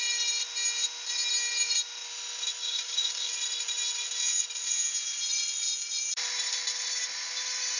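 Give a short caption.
High-speed rotary tool grinding the diecast metal body of a model ambulance: a steady motor whine over the rasp of the bit on metal.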